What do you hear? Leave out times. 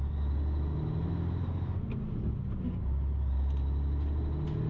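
A 1984 Peterbilt 362 cabover's diesel engine heard from inside the cab, working through a run of gear changes.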